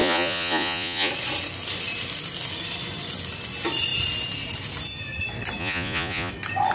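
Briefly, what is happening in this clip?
Spoon stirring an egg-and-flour batter in a bowl: faint scraping and light clinks over a steady hiss.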